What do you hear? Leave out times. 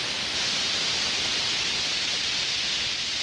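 A steady, even hiss, strongest in the upper range, with nothing else over it.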